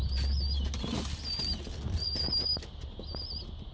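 Pigeons flapping their wings, with a loud flutter about a second in. Several short, high, wavering squeaks sound throughout.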